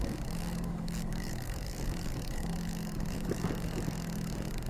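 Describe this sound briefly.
Wind buffeting the microphone on an open fishing boat, over a low hum from the boat's motor that comes and goes.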